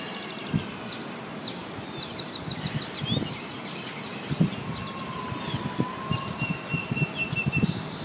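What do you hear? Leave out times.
Outdoor ambience of birds chirping and calling in short phrases, over a steady background hiss.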